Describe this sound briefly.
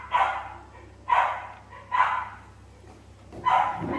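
Dog barking: a long string of short barks with pauses between them.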